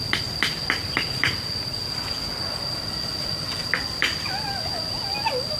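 Sharp knocks of hand tools striking bamboo: six quick strikes about three a second, a pause, then two more a little after three and a half seconds in. A steady high-pitched drone runs underneath.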